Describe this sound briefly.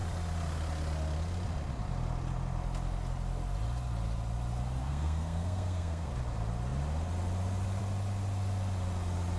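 Honda CB650R's inline-four engine running at low, steady revs while the bike creeps through slow traffic.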